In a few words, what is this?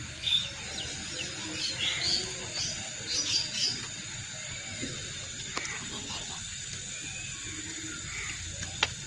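bird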